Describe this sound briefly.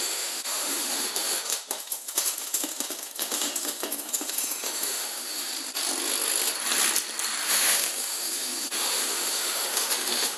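Chains of dominoes toppling one after another, a fast, continuous clatter of small clicks.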